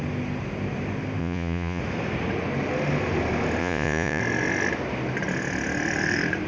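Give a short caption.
Steady road traffic and engine hum from vehicles moving along a busy city street.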